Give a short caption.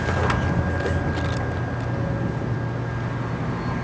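Steady low rumble of outdoor background noise, like distant traffic.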